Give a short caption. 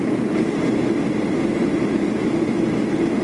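Steady roar inside the cabin of a Boeing 737-800 in flight: its CFM56-7B engines and rushing air. A few faint ticks sound over it.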